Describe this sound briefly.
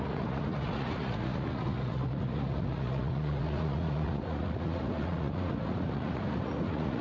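Motorcycle engine running under way.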